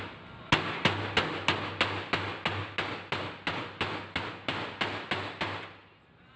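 Hand tool hammering on the sheet-metal body of an old electric stove: a rapid series of sharp metallic blows, about three a second, pausing briefly about five and a half seconds in before the blows resume.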